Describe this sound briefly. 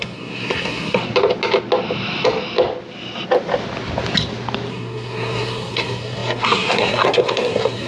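Hard plastic parts of a Miele canister vacuum's lid housing being handled and fitted together by hand: frequent irregular clicks, knocks and scraping, over a low steady hum.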